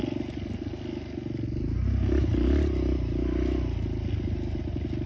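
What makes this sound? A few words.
dirt bike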